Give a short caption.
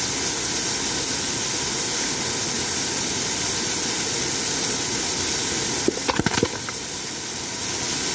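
Waterfall's steady roar of water pouring onto rock, with a few brief knocks scattered through.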